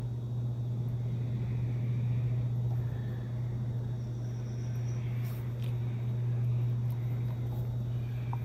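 A steady low hum, like a motor or appliance running, that comes on just before and holds unchanged throughout, with a few faint light ticks over it.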